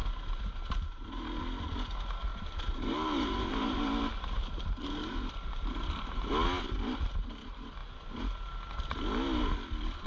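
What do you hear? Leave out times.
Dirt bike engine racing over rough ground, revving up and falling back over and over as the throttle is worked, over a heavy low rumble.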